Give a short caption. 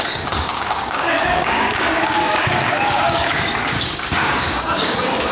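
Basketball game in play in an echoing sports hall: the ball bouncing on the floor again and again, many short high squeaks of sneakers on the court, and players' voices calling out.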